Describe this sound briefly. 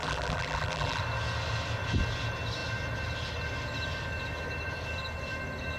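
Amtrak Pacific Surfliner train rolling away on the tracks, its rumble fading steadily as it recedes.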